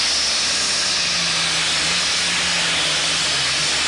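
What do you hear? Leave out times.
A pulling tractor's engine running at full load as it drags the weight sled, picked up by a defective microphone that turns it into a steady, hissing noise with a low wavering drone beneath.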